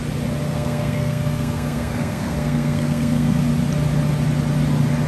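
A distant engine's steady low hum, growing slowly louder over a background hiss.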